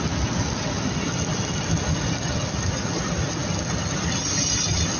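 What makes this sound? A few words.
pouring water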